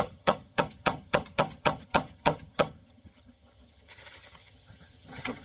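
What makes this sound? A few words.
hammer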